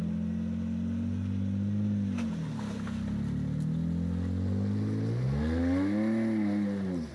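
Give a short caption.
Four-wheel-drive engines revving under load as a Land Rover Discovery tows a Jeep Wrangler JK, bogged on a log, out of the mud on a snatch strap.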